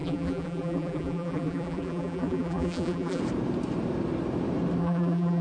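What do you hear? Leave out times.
The BMW 328i's 2.8-litre M52 straight-six pulls steadily under load in fifth gear, heard from inside the cabin with road noise. The engine note climbs slowly in pitch and grows a little louder as the car accelerates.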